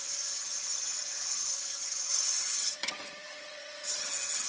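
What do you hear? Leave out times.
A woodworking power tool running with one steady tone that wavers slightly under load, over the high hiss of wood being cut.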